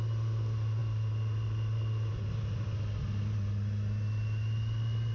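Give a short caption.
Motorcycle engine running on the move, a steady low drone whose pitch dips and shifts a few times as the revs change.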